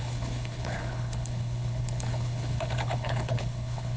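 A few faint, scattered computer keyboard key clicks over a steady low electrical hum.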